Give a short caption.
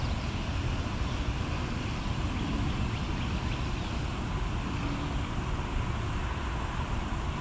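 Steady low rumble of outdoor background noise.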